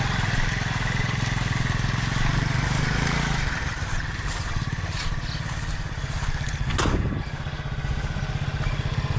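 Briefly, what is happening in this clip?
Small motorcycle engine running as the bike is ridden along a rough dirt farm track, heard from on the bike.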